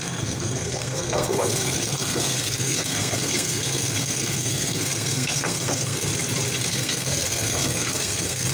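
Hot cooking oil sizzling in a pot, getting louder and brighter about one and a half seconds in as chopped onions go into it, then a steady frying sizzle.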